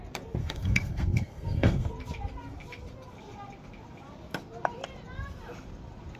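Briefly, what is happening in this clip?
Children at play: excited voices and exclamations come and go, with light clicks and knocks of small objects being handled.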